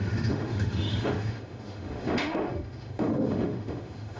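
Household clatter: a few sharp knocks as things are handled and a wooden wardrobe is opened, over a steady low hum.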